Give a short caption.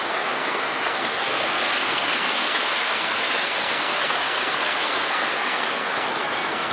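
Small stream cascading down a steep rocky channel, a steady rushing and splashing of water over stones.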